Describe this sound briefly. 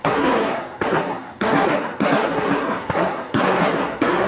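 Rifles firing single shots at will from a line of prone shooters on a range.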